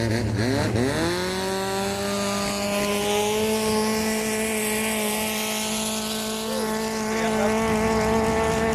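Long-tail racing boat's engine: the revs rise and fall, then climb about a second in and hold high and steady.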